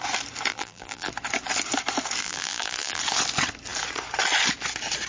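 Clear plastic shrink-wrap crinkling and tearing as it is worked off a cardboard trading-card mini box by hand, a dense run of crackles that is loudest midway.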